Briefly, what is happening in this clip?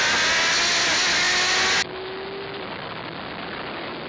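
2001 Suzuki GSX-R1000's inline-four engine revved in several rising and falling blips.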